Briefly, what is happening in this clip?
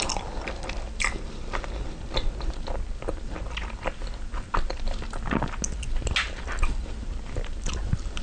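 A person biting into and chewing a mini cheese pizza close to a clip-on microphone, with irregular crisp crunches of the crust between chews.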